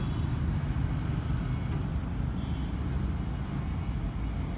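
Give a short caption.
Road traffic at a busy city intersection: cars and motorcycles passing with a steady engine and tyre rumble, and scattered short horn toots.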